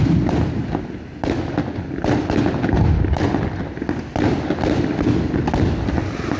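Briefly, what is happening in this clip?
Aerial fireworks bursting: a long, dense run of sharp bangs in quick succession.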